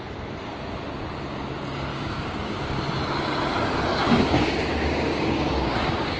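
Steady rain, with a vehicle passing on the wet street: its tyre hiss swells to a peak about halfway through, then slowly fades.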